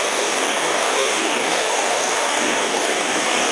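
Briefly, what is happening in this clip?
Steady, loud rush of engine and airflow noise inside the cockpit of a Snowbirds CT-114 Tutor jet trainer in flight.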